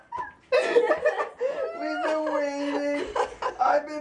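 Uncontrollable laughter from a man and a woman, after a brief pause near the start, breaking into long held, wavering cries that step up and down in pitch.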